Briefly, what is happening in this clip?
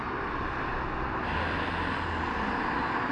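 Continuous noise of a stream of cars driving past.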